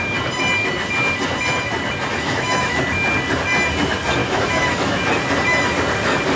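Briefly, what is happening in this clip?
NG/G16 Garratt steam locomotive moving slowly with its train, exhaust and running noise steady.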